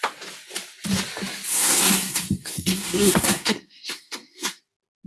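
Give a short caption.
Soft knocks and rustling as a barefoot person moves about on a yoga mat.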